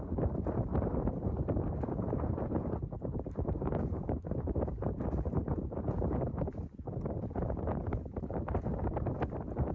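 Footsteps on wooden boardwalk planks, a steady run of knocks, with wind noise on the microphone throughout.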